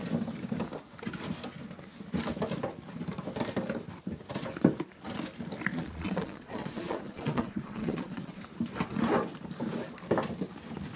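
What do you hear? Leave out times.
Tsigai sheep eating dry feed from a trough: a steady, irregular patter of crunching and chewing, with pieces of feed rattling as they nose through it.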